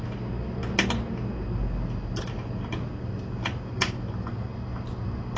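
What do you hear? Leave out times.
Irregular light clicks and taps, about ten of them, from hands working a trim part into place at a car door's window frame, over a steady low hum.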